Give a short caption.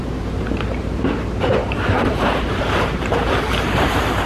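A man chewing a mouthful of soft cookie with cream cheese frosting.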